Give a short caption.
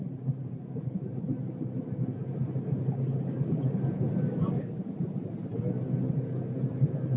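Boat motor running as the boat moves over the water.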